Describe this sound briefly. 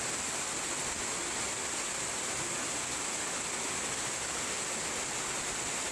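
Heavy rain falling steadily on corrugated tin roofs: a dense, even hiss that does not let up.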